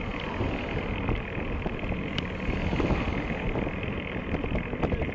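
Cars overtaking a bicycle: tyre and engine noise swells as a car goes by about two and a half seconds in. Steady wind buffeting and road rumble on the bike-mounted microphone run underneath.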